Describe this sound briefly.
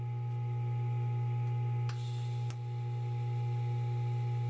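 A loud, steady low electrical hum with several steady higher tones.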